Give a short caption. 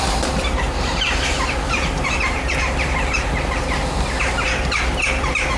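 Many short, high chirps in quick, irregular succession over a low steady hum.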